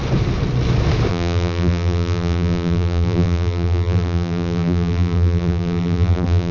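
Steady low rumble of a car driving on a rain-soaked road, heard from inside the cabin, with heavy rain hissing and pattering on the vehicle.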